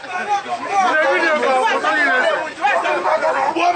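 Loud talking, with several voices speaking over one another.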